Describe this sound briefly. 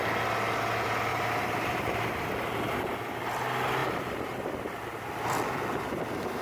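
International Harvester tractor's engine running steadily under load as it pulls a tillage implement through the field, a constant low drone. Two brief clicks come through.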